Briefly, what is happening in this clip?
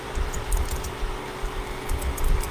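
Typing on a computer keyboard: irregular bursts of key clicks with soft low knocks, over a faint steady hum.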